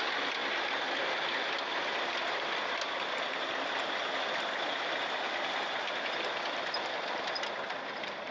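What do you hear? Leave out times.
A Western Star 4900XD truck's diesel engine idling steadily.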